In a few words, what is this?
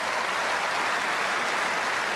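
audience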